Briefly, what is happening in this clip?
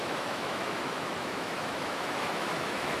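Ocean surf: waves washing in as a continuous rushing sound.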